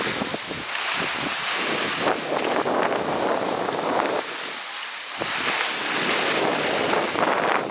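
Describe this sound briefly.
Skis hissing and scraping over packed snow, swelling and fading with the turns, mixed with wind rushing over the microphone.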